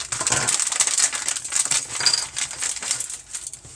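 Metallized anti-static bag crinkling as it is cut open with a knife and handled: a dense, irregular crackle that thins out near the end.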